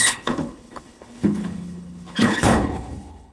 Sound effects > Objects / House appliances
DOORMetl-Samsung Galaxy Smartphone, CU USPO-Mail Slot, Open, Letters in Slot, Close Nicholas Judy TDC
A mail slot opening, letters into slot and closing. Recorded at the United States Post Office.
slot, Phone-recording, letters, foley, mail-slot, mail, close